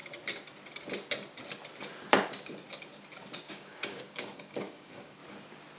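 Screwdriver turning a screw into the end cap of a large stepper motor: irregular sharp metal clicks, about three a second, the loudest about two seconds in.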